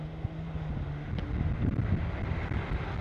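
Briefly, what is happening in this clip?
Toyota FJ Cruiser's V6 engine revving up and down in repeated swells as it spins donuts in mud, with the rushing noise of its wheels spinning and throwing mud.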